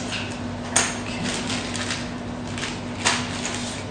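Small plastic parts and a plastic bag being handled on a wooden workbench: light rustling and clicking, with two sharper taps about a second and a quarter in and again about three seconds in, over a faint steady hum.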